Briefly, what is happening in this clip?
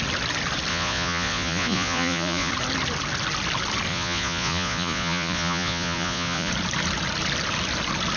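Water flowing and trickling steadily over a stone Shiva lingam and its base.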